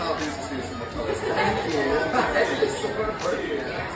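Indistinct conversation: several people talking over one another, too mixed to make out the words.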